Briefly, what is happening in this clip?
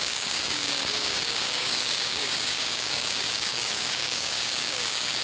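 Ultrasonic cleaner running with carburetor parts in its solvent bath: a steady hiss over a low hum.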